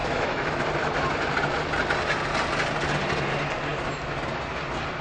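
Trabant two-stroke twin-cylinder engines running steadily as the cars drive off slowly one after another.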